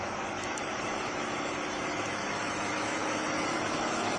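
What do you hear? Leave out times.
Heavy logging truck's diesel engine and machinery.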